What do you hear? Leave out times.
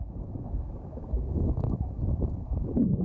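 Muffled underwater noise picked up by a submerged camera: deep, uneven rumbling of water moving around it as the snorkeller swims and reaches for the bottom, with a few sharp knocks.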